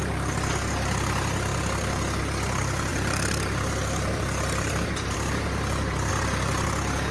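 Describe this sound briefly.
Swaraj 855 4x4 tractor's diesel engine running steadily under load while pulling an 11-tine cultivator through the soil in four-wheel drive; the sound slowly grows louder.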